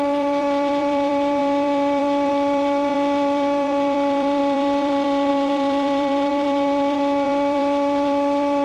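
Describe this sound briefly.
A steady, unchanging buzzing hum on one low pitch with a stack of overtones.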